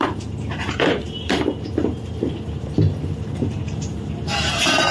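Kitchen handling at a pan of water heating on a gas stove: a few sharp clicks and taps, then about four and a half seconds in a short scraping rush followed by a faint steady ringing tone, over a low steady hum.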